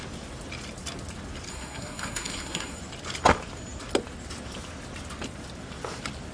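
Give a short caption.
A few sharp metal clicks and clinks from a ratchet wrench loosening a canister-style oil filter housing during an oil change, over a steady low hum.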